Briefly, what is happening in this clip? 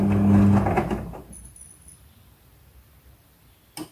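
Midea front-loading washing machine in its wash cycle: the drum motor hums at a steady pitch while wet clothes tumble and rustle in the drum.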